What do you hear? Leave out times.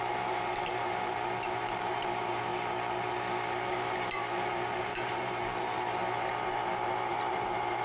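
Electric mixer motor running steadily as it beats cake batter while flour mixture is added gradually, with a few faint clicks.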